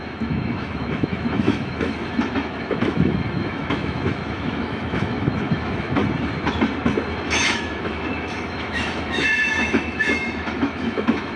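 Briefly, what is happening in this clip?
Passenger train coaches rolling past, wheels clattering over rail joints and points in a continuous rumble. Several brief high-pitched wheel squeals come through it.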